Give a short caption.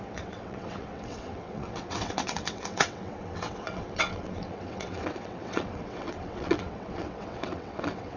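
Eating rice by hand from a plate: scattered sharp clicks and light scrapes of fingers and nails against the plate.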